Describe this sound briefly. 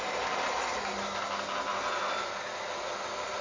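Electric hand mixer running with a steady hum, its beaters working a thick dough in a stainless steel bowl.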